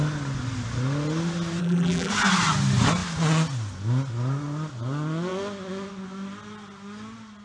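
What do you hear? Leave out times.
A Ford Escort rally car's engine revving hard and dropping off several times as the car is driven through a hairpin.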